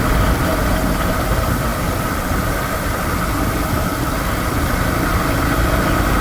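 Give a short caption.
Suzuki Gixxer single-cylinder motorcycle engine running steadily while cruising at a constant throttle, over a low rumble of wind on the microphone.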